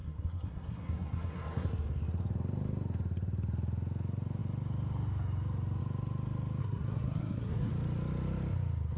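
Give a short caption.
Motorcycle engine of a passenger tricycle (motorcycle with sidecar) running steadily while riding along the road.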